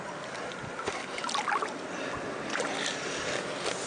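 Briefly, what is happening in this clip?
Shallow margin water lapping, with a few small splashes and light knocks scattered through, as a released pike moves off in the shallows.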